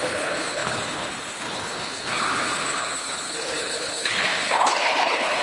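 Small RC quadcopter's electric motors and propellers whining in flight, the buzz shifting in pitch and level as the throttle changes, louder in the last couple of seconds.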